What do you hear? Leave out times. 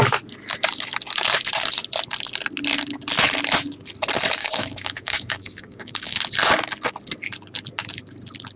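Foil wrapper of a 1997 Topps baseball card pack crinkling and tearing as it is pulled open by hand. There are two long spells of loud crinkling.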